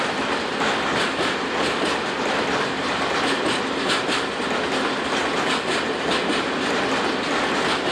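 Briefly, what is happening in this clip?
Freight train of loaded timber wagons rolling past, a steady rumble of wheels on rails with rapid clickety-clack over the rail joints.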